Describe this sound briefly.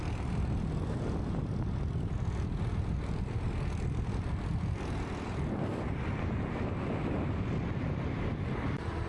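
Road vehicle noise.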